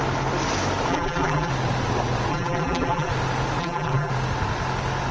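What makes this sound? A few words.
car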